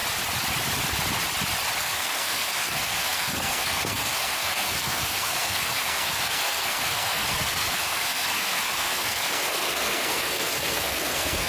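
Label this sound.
rain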